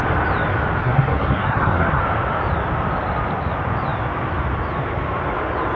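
Jet aircraft engines running: a steady rush of engine noise with a thin whine that slowly falls in pitch.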